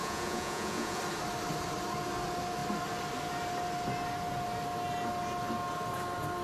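A machine running steadily: a loud rushing noise with a few steady whining tones held throughout.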